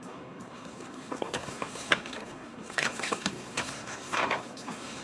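Paper rustling and crinkling in irregular bursts, starting about a second in, as the pages of a model kit's instruction booklet are handled and turned.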